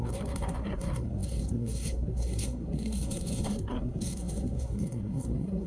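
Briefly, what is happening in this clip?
Cardinham Killigrew shavette blade scraping through lathered stubble in many short strokes, over a steady low hum.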